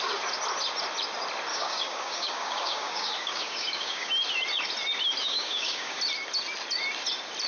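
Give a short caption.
Small birds chirping and singing in short, scattered phrases over a steady background hiss.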